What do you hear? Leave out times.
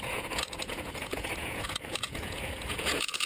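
Mountain bike rolling along a dirt singletrack: tyre noise on the trail, with frequent rattles and knocks from the bike as it goes over bumps.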